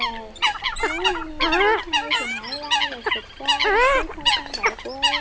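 Dense chorus of Eurasian coot calls: many short, nasal, overlapping calls that rise and fall in pitch, following one another without pause. It is a lure recording for net-trapping migrating coots at night.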